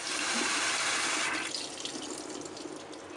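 Water running from a kitchen faucet, through a faucet-mounted filter, into a small bowl. The splashing is loud for about a second, then dies down to a quieter trickle with a few light clicks.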